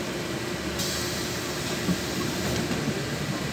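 Steady drone of engine and road noise inside a LiAZ 6213.21 articulated city bus. About half a second in, a sharp hiss of air starts suddenly and lasts under two seconds, typical of the bus's compressed-air system venting.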